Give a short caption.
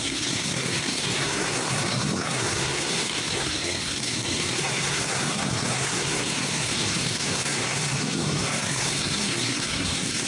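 Walk-behind gasoline lawn mower engine running steadily under load while cutting grass.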